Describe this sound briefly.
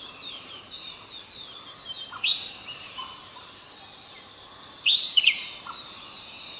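Birds calling.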